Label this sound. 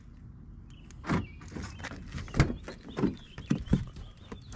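pickup truck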